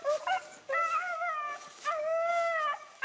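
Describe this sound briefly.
Beagle hounds baying on a rabbit's trail.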